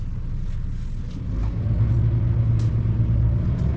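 A motor vehicle's engine running, a low steady rumble that grows louder about one and a half seconds in, as if the vehicle is drawing closer.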